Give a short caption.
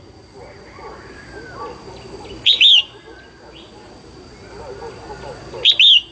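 Female red-whiskered bulbul calling.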